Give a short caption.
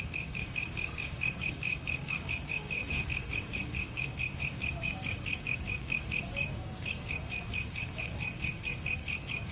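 Crickets chirping at night.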